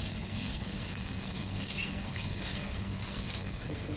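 A steady, high-pitched trill of insects, crickets by the sound of it, pulsing rapidly and evenly under a faint low hum.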